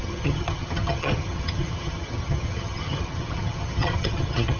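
A handful of light, irregular metallic clicks, the sharpest about a second in, as a valve spring compressor is slowly backed off with a wrench and the spring retainer settles over the valve keepers on the BMW 323i's cylinder head.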